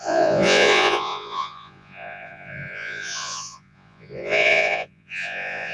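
Sheep and lambs of a flock bleating, about four calls in quick succession with several voices overlapping. The loudest calls come near the start and just past the middle.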